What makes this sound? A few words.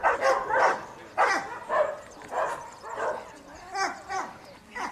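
dog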